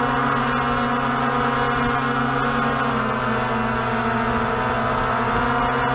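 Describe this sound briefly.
Walkera Tali H500 hexacopter's six electric motors and propellers running in flight, heard from the craft's onboard camera as a loud, steady hum of several pitches.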